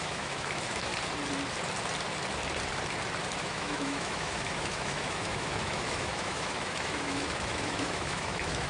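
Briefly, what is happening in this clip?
Shallow water splashing and running over the ground in a steady, even wash.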